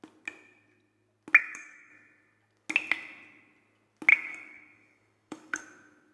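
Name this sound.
chime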